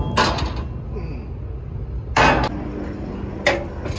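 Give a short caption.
A long stick of 3/16 steel angle iron clanking and scraping against steel as it is pushed overhead and shifted.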